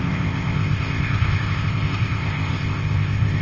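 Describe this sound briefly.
Quad bike (ATV) engine running at a steady pace while riding along a dirt track, a low, even drone.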